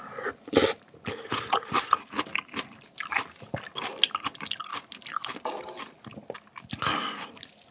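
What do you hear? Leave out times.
Close-miked eating sounds of spicy ramen: wet slurps of noodles and broth, chewing, and crunchy bites of kimchi early on. The clicks and slurps come in rapid clusters with brief pauses between mouthfuls.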